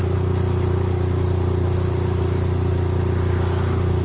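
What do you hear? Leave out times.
Motorcycle engine running while riding along, with road noise.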